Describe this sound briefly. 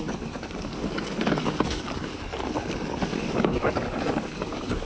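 Wind buffeting an action camera's microphone over the knocks and rattles of a bicycle riding over rough, rocky ground.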